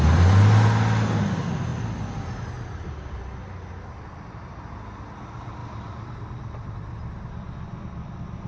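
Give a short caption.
Scania R450's 13-litre six-cylinder diesel engine.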